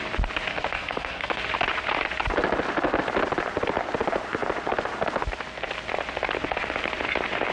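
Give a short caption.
Rapid clatter of galloping horses' hooves with several gunshots among it, on an old film soundtrack.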